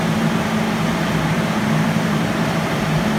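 Steady low mechanical hum with an even hiss, unchanging throughout.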